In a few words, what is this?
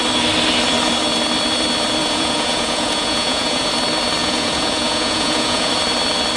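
welding arc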